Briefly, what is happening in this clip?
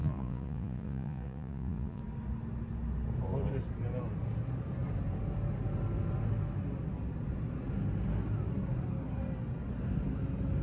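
Deutz-Fahr 6135C tractor engine running, heard from inside the cab as a steady low drone that rises and falls a little as the tractor moves slowly.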